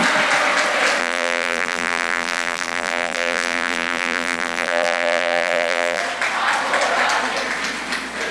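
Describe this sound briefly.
A large audience applauding in a hall.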